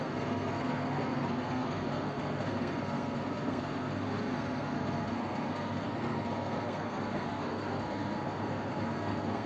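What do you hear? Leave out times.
Steady, even background hum and hiss of a room, unchanging, with no distinct events.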